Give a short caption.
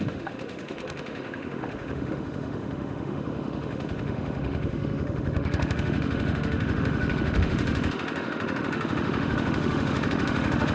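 Kubota RT140 single-cylinder diesel engine on a two-wheel walking tractor, chugging steadily under load as it ploughs through mud and growing louder through the stretch.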